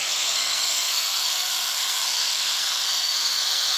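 Hitachi 570 W electric drill with an aluminium body switched on: the motor spins up in about half a second to a steady high whine and holds full speed. It runs strong and smooth, with no sparking at the carbon brushes, the sign of a motor in good order.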